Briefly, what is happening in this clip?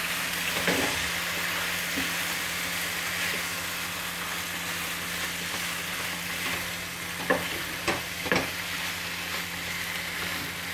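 Cheese-sauced pasta sizzling steadily in a hot nonstick pan as a silicone spatula stirs and folds it, with a few sharp knocks of the spatula against the pan. A steady low hum runs underneath.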